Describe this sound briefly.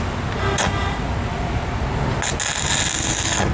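Stick (arc) welding on a motorcycle's steel double stand.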